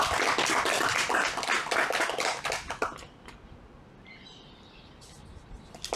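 A small audience clapping in a burst that dies away about two and a half seconds in, followed by faint bird chirps.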